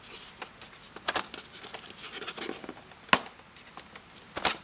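Cardboard packaging being handled: a window-box tray rubbing and scraping inside its cardboard sleeve as it is worked loose, with a few sharp taps, the loudest a little past halfway and another about a second later.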